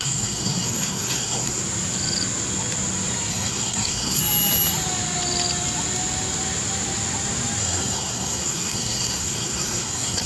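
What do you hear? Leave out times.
Steady high-pitched drone of insects.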